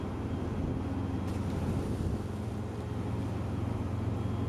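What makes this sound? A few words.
ship engine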